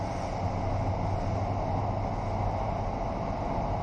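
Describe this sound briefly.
Kawasaki Sifang T251 metro train running through a tunnel, heard from inside the leading car: a steady rumble of wheels on rail.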